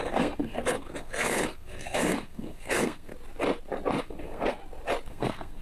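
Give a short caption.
Close-miked biting and chewing of a frozen ice bar.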